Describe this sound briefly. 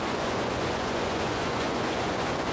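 Gentle lagoon waves lapping, with breeze in palm trees: a steady hiss that swells several times.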